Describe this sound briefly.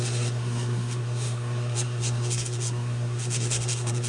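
Felt-tip nib of a L'emouchet twin alcohol marker scratching on paper in short, repeated colouring strokes that come in bursts with brief pauses. A steady low hum runs underneath.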